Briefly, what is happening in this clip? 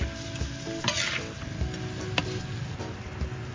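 Chicken pieces stir-frying in a steel wok, sizzling, while a metal spatula scrapes and clicks against the wok several times as the meat is turned.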